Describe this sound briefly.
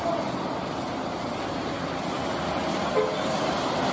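Road traffic noise as an intercity coach bus drives up and passes below, its engine and tyres a steady rush that swells slightly.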